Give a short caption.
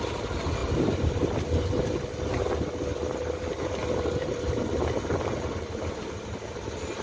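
Car driving, with a steady low road rumble and wind noise on the microphone.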